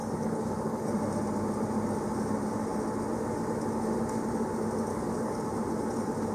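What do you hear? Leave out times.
Berner Oberland-Bahn narrow-gauge train running steadily: an even running noise with a steady hum underneath, with no change in pace.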